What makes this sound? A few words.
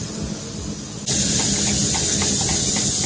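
hiss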